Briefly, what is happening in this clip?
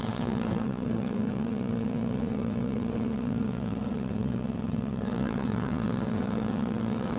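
Tanker truck's engine running steadily at highway speed, heard from inside the cab: a steady low drone over road noise.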